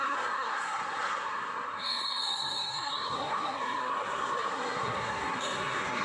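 Steady crowd chatter in a gymnasium, with a basketball bouncing on the hardwood court from about five seconds in and high sneaker squeaks now and then.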